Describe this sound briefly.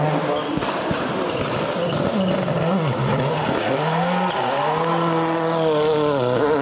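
Rally car engines revving hard at speed on a stage, the pitch climbing and dropping back again and again with gear changes as the cars pass.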